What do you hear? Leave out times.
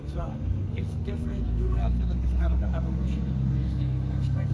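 A motor vehicle's engine running close by, a low steady rumble under a man talking.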